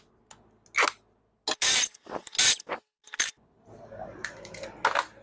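Cordless impact wrench firing in about five short bursts, spinning the lug nuts off a car's front wheel, followed by fainter handling noise.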